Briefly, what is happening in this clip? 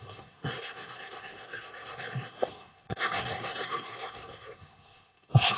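Pen drawing on paper.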